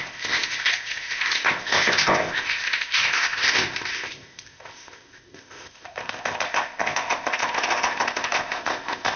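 Baked meringues being pulled off baking paper on a metal baking tray: crisp paper crackling with quick light clicks and taps as the meringues come loose. After a short pause, a steadier stretch of rustling and rattling follows.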